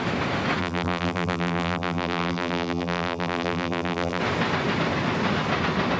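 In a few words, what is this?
freight train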